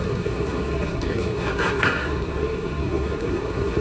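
Chef's knife slicing through a cooked ham on a plastic cutting board, with one sharp knock of the blade on the board about halfway through, over a steady background hum.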